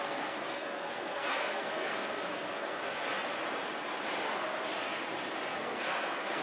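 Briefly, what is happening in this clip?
Loud, steady din of concrete roof tile production machinery on the factory floor, with a few brief louder hissing or clattering swells.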